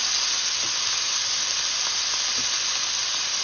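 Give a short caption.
Pieces of fermented pork belly (naem sam chan) sizzling steadily in their own rendered fat in a frying pan, a constant even hiss.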